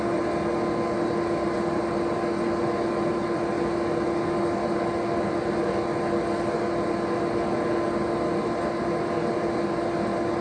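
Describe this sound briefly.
A steady hum holding several fixed tones over a faint hiss, unchanging throughout.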